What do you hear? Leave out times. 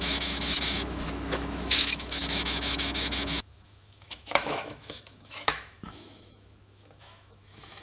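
Aerosol spray can hissing in a few bursts with short breaks.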